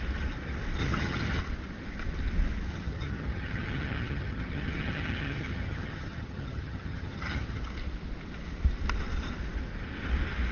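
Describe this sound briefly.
Wind buffeting a ski-worn camera's microphone as a low rumble.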